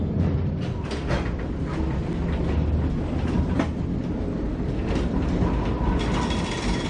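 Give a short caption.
Vintage electric tram running on its track, heard from inside the car: a steady rumble of the wheels with frequent clicks and knocks over the rails.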